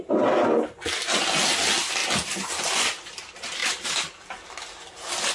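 Rustling and crinkling of thin warqa pastry sheets and the paper beneath them being handled and pulled from a stack, with a sharper crackle about three seconds in.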